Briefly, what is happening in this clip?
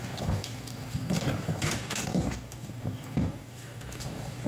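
Clicks, knocks and clatter of a plastic dishwasher pump-and-motor assembly being handled and fitted into the machine's base, irregular, with a few louder knocks. A low steady hum runs underneath.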